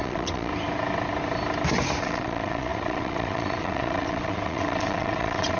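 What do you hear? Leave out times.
Steady in-cabin hum of a car idling, with faint clicks of chewing.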